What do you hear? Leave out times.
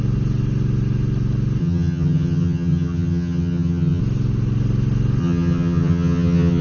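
Motorcycle engine running under way, heard from the rider's seat.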